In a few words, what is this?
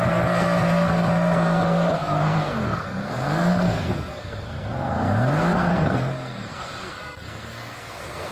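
car engine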